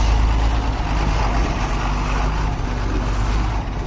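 A loaded diesel truck's engine running steadily under load at low speed, with the rumble and rattle of the truck moving over a rough dirt road.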